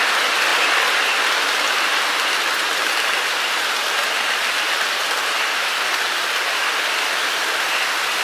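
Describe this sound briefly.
Several HO scale model trains running at once on a layout: a steady rushing clatter of small metal wheels on track and the trains' motors, with no single sound standing out.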